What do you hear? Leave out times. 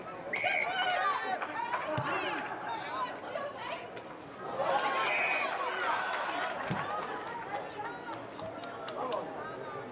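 Players and onlookers calling and shouting across a junior Australian rules football ground.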